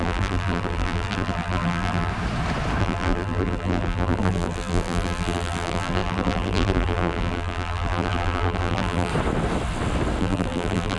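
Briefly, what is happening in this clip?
Steady wind buffeting on the microphone of a camera on a bicycle ridden at race speed in a criterium.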